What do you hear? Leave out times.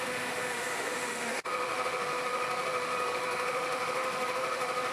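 Bridgeport milling machine running a 3/8-inch end mill through steel tubing, the table advanced by a power feed.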